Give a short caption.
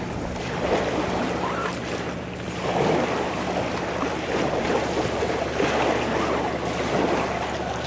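Small waves washing onto a stony shore.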